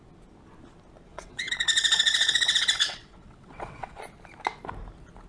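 Sun conure chick giving a fast, stuttering, high-pitched begging call, about a second and a half long, while being syringe-fed formula: the feeding response of a hand-reared parrot chick. A few faint clicks follow.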